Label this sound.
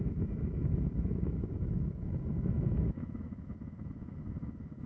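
wind rumble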